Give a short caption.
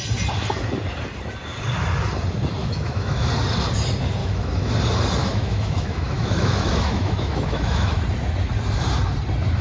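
Double-stack intermodal freight cars rolling past: a steady heavy rumble of steel wheels on rail.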